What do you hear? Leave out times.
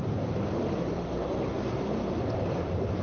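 Outboard motors on center-console boats running at speed through rough inlet water, the engine pitch rising and falling as the boats pass, over a steady rush of water and spray.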